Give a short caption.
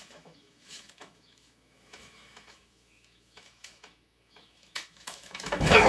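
A person leaping off a nightstand lands on a bed.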